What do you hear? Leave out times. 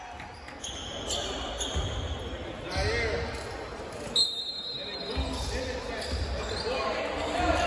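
A basketball bouncing on a hardwood gym floor during live play, with players and spectators calling out. The sound echoes in the large gym hall.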